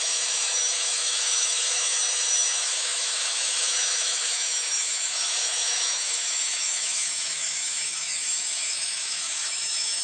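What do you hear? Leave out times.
Electric angle grinder running without a break, its disc grinding a thin metal folding-knife part clamped in a bench vise. It gives a steady high whine over a harsh grinding hiss.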